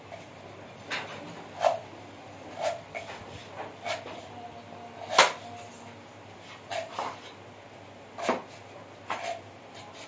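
Irregular sharp knocks, about one every second, of a knife blade chopping against a hard surface, each with a short ring.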